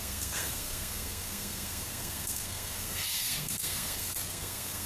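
A few faint, separate computer mouse clicks, with a short breath about two and a half seconds in, over a low steady hum.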